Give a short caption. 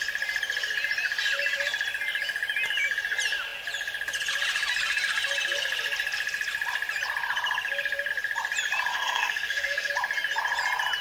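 Several birds calling and chirping over a steady high tone.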